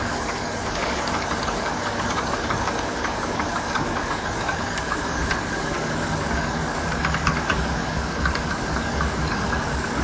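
Steady mechanical hum with scattered light ticks and clicks, which come more often in the second half.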